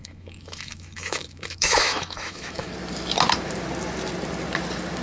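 Close-miked mukbang eating sounds: wet chewing and crunching of cheese-covered fried chicken, then king crab leg shells being cracked and pulled apart by hand, with one loud sharp crack just under three and a half seconds in.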